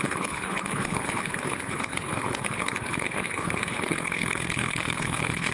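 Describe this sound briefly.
Sport motorcycle engine running at a steady cruise, with rushing air over it.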